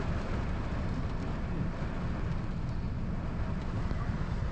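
Heavy rain falling steadily on a car's roof and windows, heard from inside the cabin.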